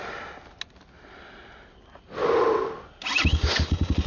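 Heavy breathing and a strained grunt from the rider, then the Kayo T4 enduro motorcycle's single-cylinder engine starts about three seconds in and settles into a steady, pulsing idle.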